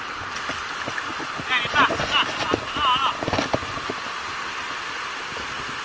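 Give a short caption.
Steady rush of river water running over rocks and rapids.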